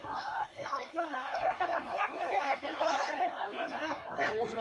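Several people talking over one another: group chatter.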